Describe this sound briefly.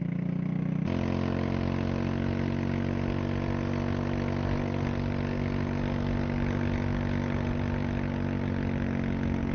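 GY6 150cc scooter's single-cylinder four-stroke engine pulling under part throttle, about 60%.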